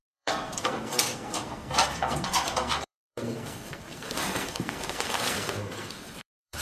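Clicks, knocks and scraping of sheet-metal panels and bolts being handled and screwed together while assembling a sandblasting cabinet. The sound comes in three short stretches cut apart by brief dead silences.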